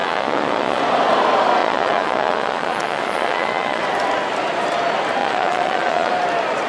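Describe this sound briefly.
Ballpark crowd between pitches: a steady murmur of many voices, with scattered distant calls and shouts rising briefly out of it.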